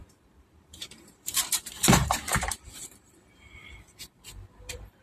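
Small handling noises from hand work at a repair bench: scattered light clicks, with a short burst of rustling and clicking about two seconds in.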